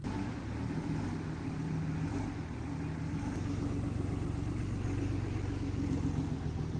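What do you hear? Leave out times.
Lifted Ram dually pickup's engine running.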